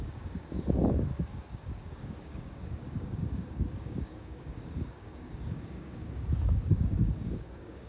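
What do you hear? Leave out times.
Steady high-pitched insect chorus in the evening, broken by gusts of wind buffeting the microphone with low rumbling bursts.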